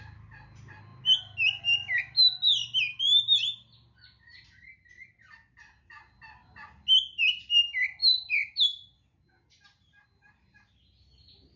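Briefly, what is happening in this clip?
Oriental magpie-robin (kacer) singing.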